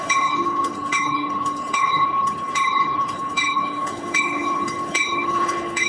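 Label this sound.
train bell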